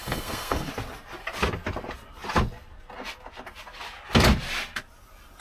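Light knocks and clatter from the fittings of a camper van's bathroom being handled, with one loud bang about four seconds in, like a panel or door knocking shut.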